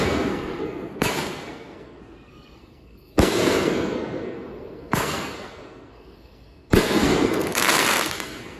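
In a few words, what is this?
fireworks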